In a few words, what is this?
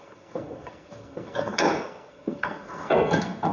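hammer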